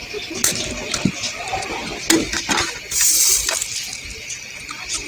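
Sharp clicks and clinks as the metal diaphragm and voice-coil assembly of a horn speaker driver unit is handled and seated. There is a brief sizzling hiss a little past the middle, as the coil's lead points are soldered.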